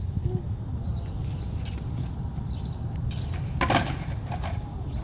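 A small bird chirping repeatedly in short, high notes, about two a second, over a steady low rumble, with a brief loud noise about three and a half seconds in.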